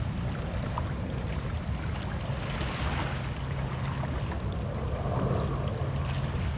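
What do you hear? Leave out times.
Small lake waves lapping and splashing against shoreline rocks.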